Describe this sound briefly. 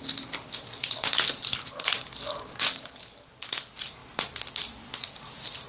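Hands stretching, squeezing and tearing a yellow slime, with many short sticky crackles and pops.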